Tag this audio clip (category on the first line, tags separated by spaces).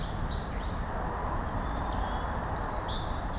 Soundscapes > Nature
phenological-recording nature alice-holt-forest natural-soundscape meadow soundscape raspberry-pi field-recording